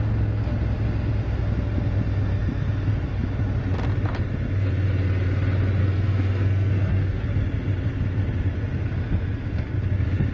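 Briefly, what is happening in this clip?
BMW GS motorcycle engine running steadily while riding, a low drone under constant wind and road noise.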